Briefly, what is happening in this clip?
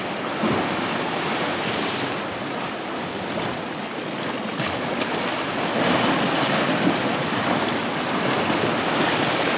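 Sea surf washing and breaking against the rock ledges at the foot of sea cliffs, swelling and easing in waves.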